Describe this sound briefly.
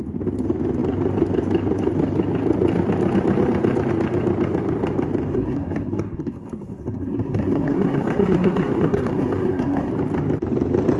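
One Fast Cat exercise wheel rumbling as a cat runs in it, the wheel turning on its base.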